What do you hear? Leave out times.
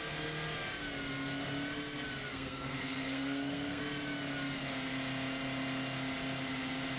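Racing pickup truck's engine heard from inside the cab at race speed, its note rising and falling as the driver accelerates, lifts and changes gear.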